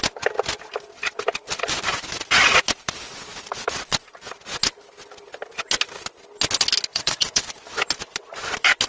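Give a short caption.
A drywall knife scraping joint compound along a ceiling edge and against the mud pan.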